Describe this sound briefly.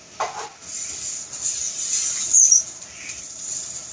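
A knife and hands working on a round metal tray: intermittent clinks, scrapes and clatter.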